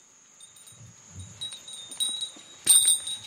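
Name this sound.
chimes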